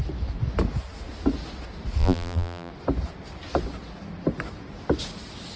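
Footsteps on a wooden tent platform: a steady row of short knocks, a little faster than one a second, with a dull low thud about two seconds in.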